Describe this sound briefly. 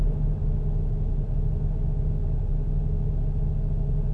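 A steady low background rumble with no distinct taps or knocks.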